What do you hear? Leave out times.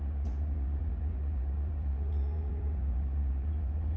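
Tokyo Metro 16000-series subway train moving off and picking up speed, heard from the cab: a steady low rumble of motors and wheels on the rails.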